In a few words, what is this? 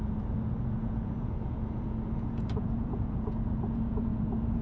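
truck engine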